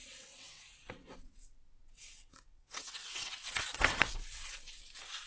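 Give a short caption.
A sheet of paper being folded by hand: rustling and fingers rubbing and creasing along the folds, in short bursts with quiet pauses between.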